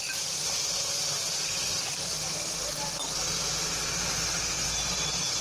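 Ground masala paste sizzling in oil in a steel kadhai, a steady frying hiss. A single sharp tap of metal is heard about halfway through.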